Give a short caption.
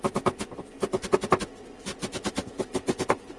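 Scattered light clicks and taps of hands handling small things, over a faint steady hum.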